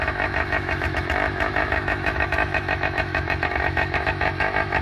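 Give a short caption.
Skyhawk two-stroke bicycle engine kit with a fat belly expansion-chamber pipe, running steadily with the bike standing, with a fast, even firing beat.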